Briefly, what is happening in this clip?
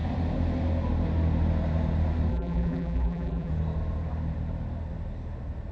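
Steady low mechanical hum of the vacuum aspiration pump running during ovum pick-up, drawing follicular fluid through the needle and tubing.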